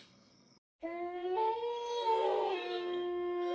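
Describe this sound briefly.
Crickets chirping steadily.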